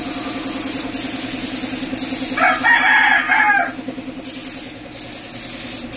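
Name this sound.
rooster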